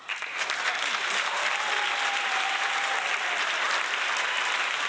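A crowd applauding, a dense steady clatter of many hands clapping that swells up within the first half second. A thin held note rises above the clapping about two seconds in.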